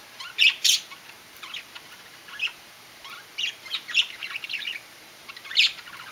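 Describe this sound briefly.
Guinea pig squeaking: short, high-pitched squeaks at irregular intervals, in small clusters.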